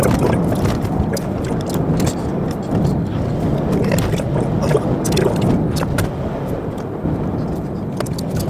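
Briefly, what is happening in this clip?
A car's road and engine noise: a steady low rumble with many short clicks and knocks scattered through it.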